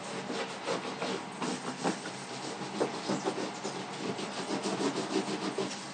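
Cloth scrubbing against a mattress's fabric cover in irregular rough strokes, heaviest in the middle and easing off near the end.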